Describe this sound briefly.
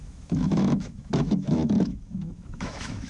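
Irregular knocks and scrapes on the hull of a small boat, over a low rumble of wind buffeting the microphone.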